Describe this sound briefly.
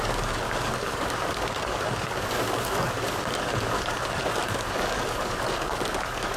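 Steady rain on the car roof heard from inside the cabin: an even hiss with many scattered light ticks of drops.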